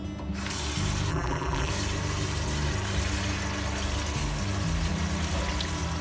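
Kitchen tap water running into a stainless steel sink and splashing over raw chicken livers being rinsed by hand; the flow starts about half a second in and stops near the end.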